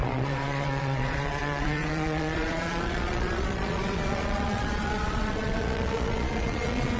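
IAME KA100 two-stroke kart engine at racing speed. Its pitch drops briefly at the start as the kart slows, then rises steadily for several seconds under hard acceleration.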